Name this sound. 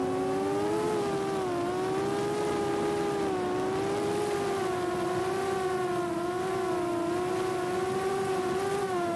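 drone motors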